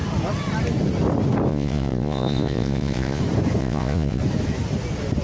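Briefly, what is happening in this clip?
Wind buffeting the microphone in a steady low rumble, with scattered voices calling out across the pitch.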